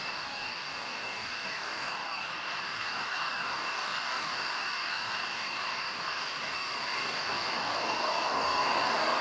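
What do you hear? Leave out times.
Distant jet noise from a Rockwell B-1B Lancer's four turbofan engines.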